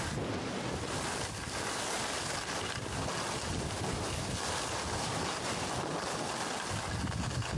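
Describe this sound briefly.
Wind rushing over the microphone of a camera carried at speed down a ski run, with the hiss of sliding on snow.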